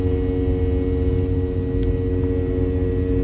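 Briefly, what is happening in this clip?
Boeing 717's rear-mounted Rolls-Royce BR715 turbofan engines at takeoff power, heard from the cabin beside the engine through the takeoff roll, liftoff and climb-out. It is a steady, loud drone, with a low rumble under several held tones.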